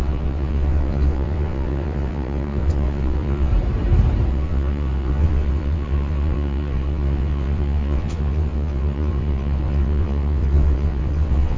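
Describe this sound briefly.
Steady low rumble of tyres and engine heard from inside a car cruising on a motorway.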